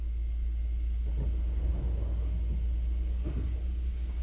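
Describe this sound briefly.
Low rumble of a double-decker bus driving, heard from inside on the upper deck, with scattered knocks and rattles from the bodywork.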